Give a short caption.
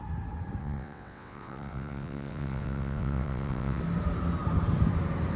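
A fire engine's siren wailing as the 2019 Sutphen Monarch pumper drives away, its rising and falling tone growing fainter.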